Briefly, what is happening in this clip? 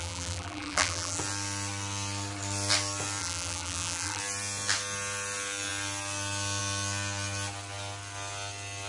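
Corded electric hair clippers buzzing steadily while cutting hair.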